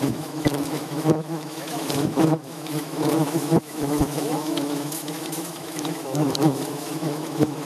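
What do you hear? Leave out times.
A large swarm of giant honeybees buzzing in a dense, unbroken drone close around the microphone, with frequent sharp ticks. The bees are agitated and defensive, stirred up by the harvest of their nest and stinging the harvesters.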